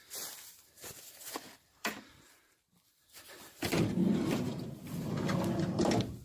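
A vehicle door being opened by hand: a sharp click, then a loud rumble of about two seconds with a knock at its start and another at its end.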